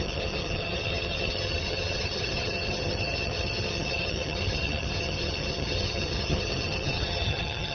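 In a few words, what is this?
hum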